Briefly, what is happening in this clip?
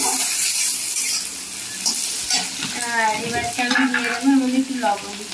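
Chopped vegetables sizzling as they stir-fry in an iron kadai, with a metal spatula scraping and knocking against the pan in repeated strokes.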